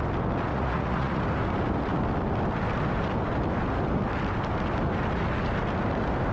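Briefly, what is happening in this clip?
Steady rush of wind buffeting the microphone over the road and engine noise of a vehicle travelling at highway speed.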